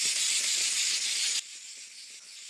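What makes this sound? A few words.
hiss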